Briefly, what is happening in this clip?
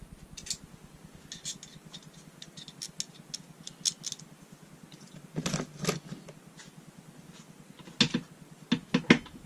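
Steel gear shafts, selector parts and case of an opened Honda five-speed manual gearbox clinking and knocking as they are worked by hand: irregular sharp clicks and small clanks.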